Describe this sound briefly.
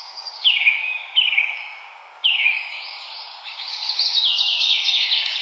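Several songbirds singing and calling over one another: quick chirps, trills and sweeping whistles, one phrase after another with short gaps, over a steady low background hiss.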